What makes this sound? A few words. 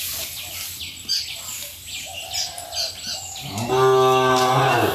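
cow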